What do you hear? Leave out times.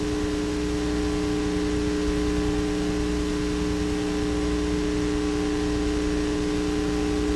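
Steady electrical mains hum on the broadcast audio, with a faint hiss and no programme sound. It is a low, unchanging buzz made of a few fixed tones.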